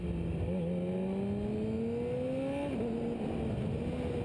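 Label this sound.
motorcycle engine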